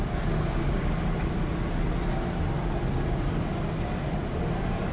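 Steady low rumble of street traffic, with engine noise running under the general street ambience.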